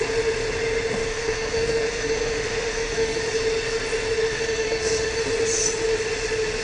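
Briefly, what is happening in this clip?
Long freight train of open hopper wagons rolling steadily past, a continuous noise of wheels on rail with a steady whining tone running through it.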